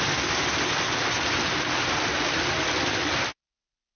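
Heavy rain falling steadily, a dense even hiss, that cuts off abruptly about three and a half seconds in, leaving dead silence.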